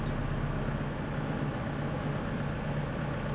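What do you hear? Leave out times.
Kubota M6060 tractor's four-cylinder diesel engine running at a steady speed.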